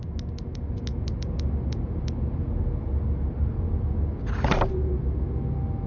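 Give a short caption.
Typing on a laptop keyboard: an irregular run of light key clicks.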